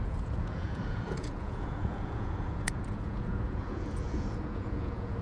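Steady low outdoor rumble with faint handling ticks and one sharp click about three seconds in.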